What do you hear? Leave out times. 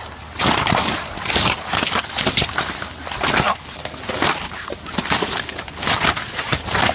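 A young elephant handling a blue plastic hoop with its trunk: irregular sharp crackles and knocks as the hoop is pushed along the grass and flung about.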